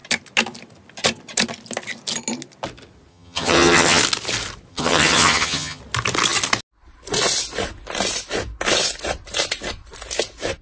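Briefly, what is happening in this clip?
Slime being squeezed, kneaded and stretched by hand, making wet clicks and squelches.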